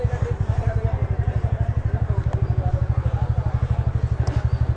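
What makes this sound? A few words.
scooter engine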